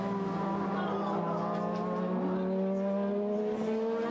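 Classic touring race car engines running at high revs. One climbs steadily in pitch as it accelerates, while another holds a steady note underneath.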